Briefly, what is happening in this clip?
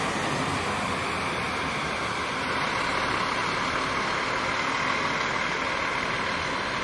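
Steady road traffic noise.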